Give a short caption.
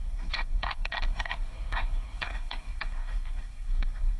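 Irregular sharp clicks and taps from a conventional fishing reel being cranked and a heavily bent rod being worked against a hooked fish.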